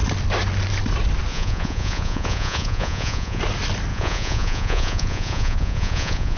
Montreal: Loyola Campus to Parc Loyola - Loyola Campus to Parc Loyola
equipment used: M-Audio Microtrack II
EAMT 399/E - class soundwalk